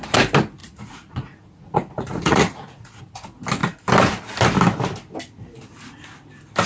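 A new window unit being pushed and shifted into its wall opening: irregular knocks and clunks of the frame against the wall, the loudest about half a second, two and three and a half seconds in, with a last clunk near the end.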